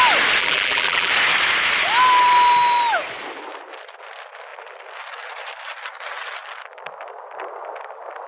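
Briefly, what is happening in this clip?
People shouting and whooping as a jumper leaps from a rock ledge into the sea: three long, level, high-pitched calls over a loud rushing noise.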